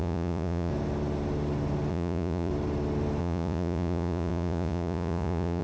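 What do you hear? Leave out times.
Light single-engine piston aircraft's engine and propeller droning steadily at full power in the climb-out after takeoff, heard inside the cockpit.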